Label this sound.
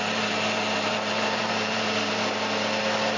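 table saw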